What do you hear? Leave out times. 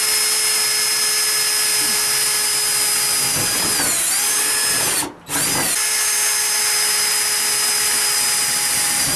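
DeWalt cordless drill boring through a garage door panel, running hard in several long stretches with a steady motor whine that sags in pitch under load.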